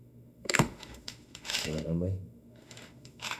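A sharp click about half a second in from handling an opened plastic tablet bottle, followed later by a brief rustle near the end.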